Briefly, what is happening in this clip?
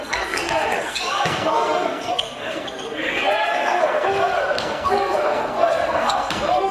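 Handball match in a sports hall: players and spectators shouting and calling over one another, with a handball bouncing on the court floor now and then, all echoing in the hall.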